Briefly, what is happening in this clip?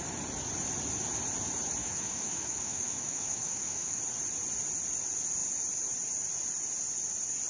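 Small waves breaking and washing on a sandy beach, a steady rushing surf, with an even high-pitched hiss running over it throughout.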